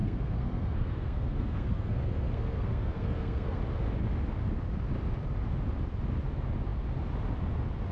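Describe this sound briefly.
Wind rumbling over the microphone with a scooter's engine running underneath as it rides.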